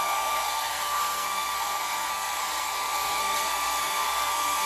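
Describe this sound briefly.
Small handheld hair dryer blowing steadily, with a high motor whine over the rush of air, used to dry wet paint on a canvas.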